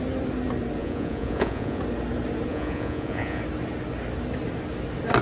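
Steady hum and air noise of cafeteria ventilation and refrigeration machinery, with a faint steady tone. A single sharp click sounds about one and a half seconds in, and a couple of sharp knocks near the end.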